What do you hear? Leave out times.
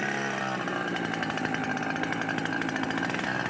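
Mini pocket bike's small engine running as it is ridden, its pitch rising and falling with the throttle.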